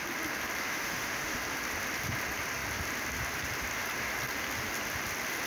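Heavy rain falling steadily on a corrugated metal roof and the ground, with water streaming off the roof's edge.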